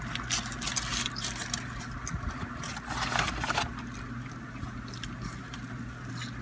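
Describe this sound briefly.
Paper taco wrappers rustling and crinkling in the hands, with chewing, over a steady low hum.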